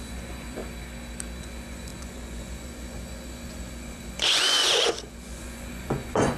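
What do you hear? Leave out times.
Cordless drill driving drywall screws into plywood.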